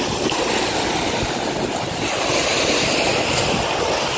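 Sea surf washing onto a sandy beach, a steady rushing hiss, with wind buffeting the phone's microphone.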